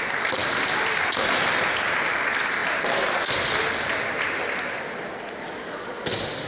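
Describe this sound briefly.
Kendo fighting: repeated sharp cracks of bamboo shinai striking each other and the armour, with drawn-out kiai shouts from the fighters.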